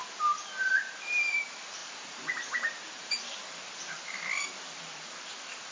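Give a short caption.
Pied butcherbird singing: a string of short, clear fluting whistles, some gliding up or down in pitch, scattered all through with brief gaps, over the steady hiss of light rain.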